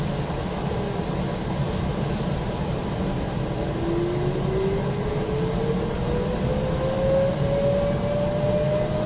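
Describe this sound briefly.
Izukyu 2100 series electric train heard from inside the car as it pulls away from a station: a steady running rumble.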